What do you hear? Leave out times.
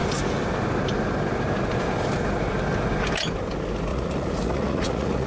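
Inside a Toyota Land Cruiser 70 moving slowly: a steady low rumble of engine and tyres, with a few sharp clicks and knocks.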